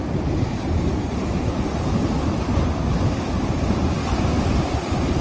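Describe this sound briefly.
Sea waves breaking and washing over shoreline rocks: a continuous rush of surf that swells and eases as each wave comes in.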